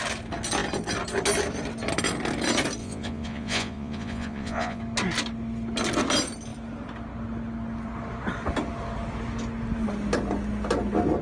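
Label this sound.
chain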